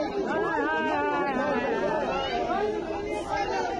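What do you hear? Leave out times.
A crowd of people talking and shouting over one another, many loud voices overlapping at once: a heated argument in a protesting crowd.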